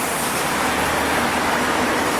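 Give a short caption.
CPTM electric commuter train running into the station with a steady rumble of wheels on rail.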